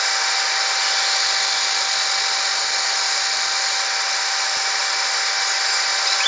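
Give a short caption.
Large disc sander running with a steady whir and hiss as a segmented wooden ring is pressed against the spinning abrasive disc to flatten its face.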